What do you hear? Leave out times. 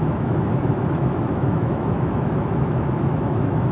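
Steady airliner cabin noise: an even, low rushing drone of jet engines and airflow.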